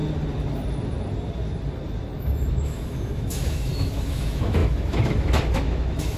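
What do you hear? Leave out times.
Cabin sound of a Scania L113CRB bus on the move: its rear-mounted Scania 11-litre six-cylinder turbo CNG engine and ZF automatic gearbox running.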